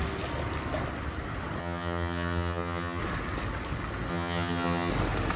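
Small cars driving past on a rain-wet road: a steady hiss of tyres on wet asphalt with engine noise, swelling a little as a car passes close near the end.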